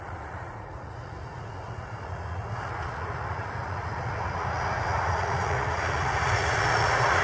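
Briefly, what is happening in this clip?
Jet engines of a Boeing 747-400 airliner on its landing rollout.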